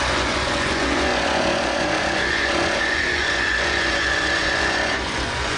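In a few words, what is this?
power tool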